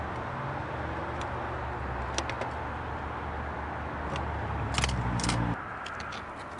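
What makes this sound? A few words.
trowel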